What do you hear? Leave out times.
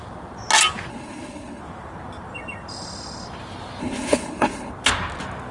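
Bricklaying with a steel trowel and mortar: a series of sharp knocks, taps and scrapes at irregular intervals as mortar is worked and bricks are handled.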